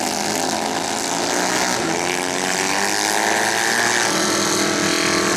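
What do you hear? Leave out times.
Several flat track racing motorcycles running hard together, their engine notes rising and falling as the riders roll off and get back on the throttle through the turns.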